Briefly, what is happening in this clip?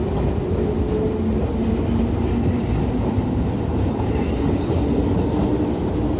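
JR West 221 series electric train pulling away from a station platform. Its motor and gear whine rises slowly in pitch as it gathers speed, with clicks of wheels passing over rail joints.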